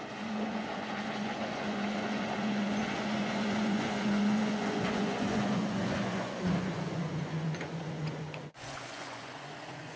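Boat engine running under way with a steady hum over wind and water rush; the engine note drops to a lower pitch about two-thirds of the way through, and the sound cuts out for an instant shortly before the end.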